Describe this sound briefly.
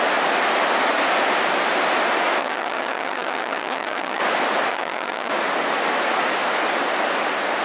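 Distant ocean surf heard as a steady, even wash of noise, with no single wave breaking out above the rest.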